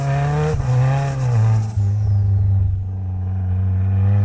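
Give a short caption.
Onboard sound of a 500 HP Mitsubishi Lancer Evolution X's turbocharged 2.0-litre four-cylinder driven hard on a snowy track. The revs climb and drop again and again through gear changes and lifts.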